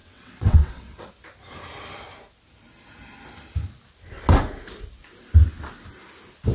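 Scattered low thumps and one sharp knock about two-thirds of the way through, with faint breathy noise between: handling noise and movement of someone carrying a handheld camera around a small room.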